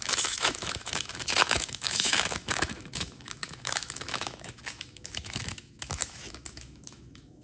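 Foil wrapper of a trading-card pack being torn open and crinkled. The crackling is loudest over the first three seconds and thins out by about seven seconds in.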